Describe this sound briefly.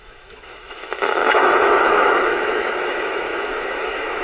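Hengxing pocket AM radio's speaker hissing with static while tuned between stations.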